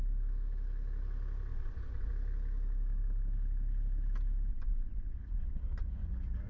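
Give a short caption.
A ute's engine running as it drives slowly along a rough dirt track, heard from inside the cab as a steady low drone.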